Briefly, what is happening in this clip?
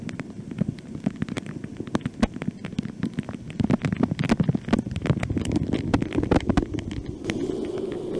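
Waterfall pouring into a pool close by, a steady rush, with water spattering directly on the camera's microphone.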